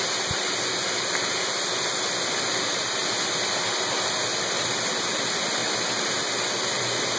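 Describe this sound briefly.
Steady hiss of wintry precipitation, a mix of graupel and snow, falling and striking the wet patio, wooden table and covered grill.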